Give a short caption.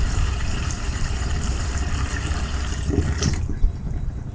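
Water running and splashing from a kitchen tap into a sink over a steady low rumble.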